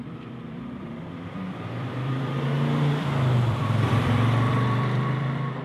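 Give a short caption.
1968 Chevrolet Camaro's 327 cubic-inch V8 accelerating past.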